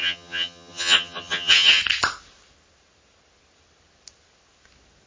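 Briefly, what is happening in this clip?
Close-miked clicks and taps of a small plastic makeup tube and its cap being handled and opened.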